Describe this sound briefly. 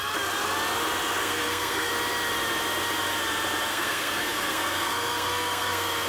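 Echo 58V battery-powered chainsaw's electric motor whining as the chain cuts through a log, its pitch sagging and recovering with the load.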